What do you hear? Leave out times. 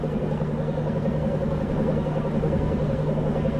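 Isuzu 2PG-LV290N3 city bus running, its four-cylinder diesel engine heard on board.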